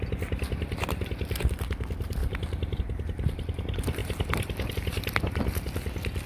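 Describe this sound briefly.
An engine running steadily with an even low pulse and no revving, with scattered sharp clicks over it.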